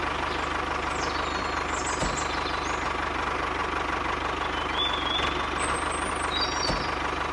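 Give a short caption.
Tractor engine idling steadily, with a few faint high chirps and occasional light clicks.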